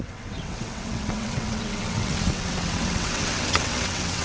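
A car engine running with a steady low hum over a rush of noise, growing louder as the vehicle approaches. A few sharp knocks sound over it.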